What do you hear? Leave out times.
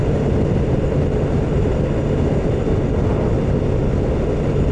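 BMW K1600's inline-six engine running on the move under a steady rush of riding noise.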